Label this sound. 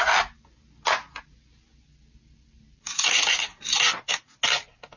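beads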